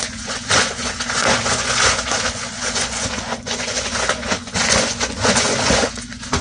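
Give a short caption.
Plastic poly shipping mailer crinkling and tearing as it is worked open by hand, in an irregular run of rustles and crackles. Three sharp knocks stand out.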